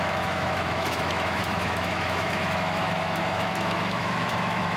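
Steady vehicle engine drone, holding an even pitch with no revving.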